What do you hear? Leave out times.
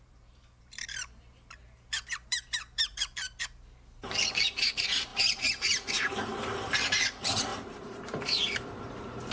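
Green-cheeked conures squawking.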